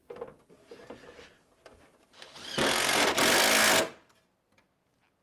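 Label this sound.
impact driver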